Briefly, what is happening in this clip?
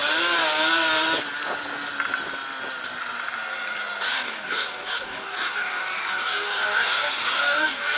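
Yamaha Banshee's twin-cylinder two-stroke engine racing laps.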